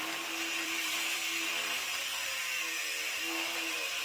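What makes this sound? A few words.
angle grinder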